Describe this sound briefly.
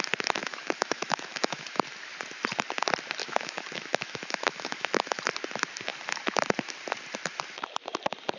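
Steady rain.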